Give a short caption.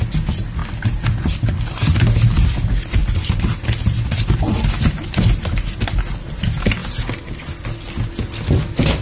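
Three-week-old puppies walking and scrabbling on spread newspaper, the paper rustling and crinkling in many irregular short crackles.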